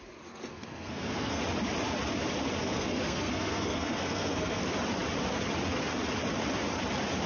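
Creek water rushing steadily, starting about half a second in.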